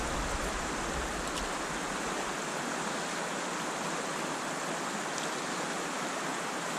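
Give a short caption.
Steady rush of fast-flowing stream water over a riffle.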